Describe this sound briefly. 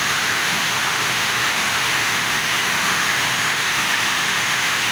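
A small stream cascading over rocks: a steady rush of falling, splashing water.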